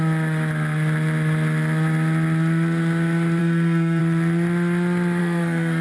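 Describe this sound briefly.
RC model airplane's nose-mounted motor and propeller running steadily in flight, heard from on board.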